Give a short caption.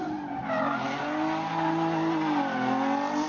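Nissan 370Z drift car drifting: the engine revs high, its pitch rising and dipping, over loud tyre squeal and skidding from the spinning rear tyres.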